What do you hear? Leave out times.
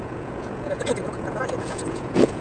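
Steady road and tyre noise inside a car's cabin at expressway speed of about 88 km/h.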